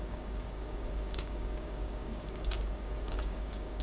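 A handful of light, scattered clicks from a computer mouse and keyboard, the first about one and a half seconds in, over a steady low hum.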